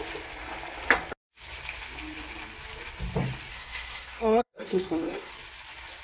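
Food frying and sizzling in a pan, a steady hiss, with a sharp knock about a second in. The sound drops out briefly twice at edit cuts.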